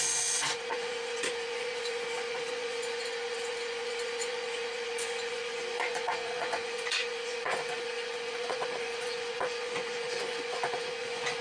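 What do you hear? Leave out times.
Scattered clicks, taps and rustles of hands working a light fixture's wiring and metal mounting bracket.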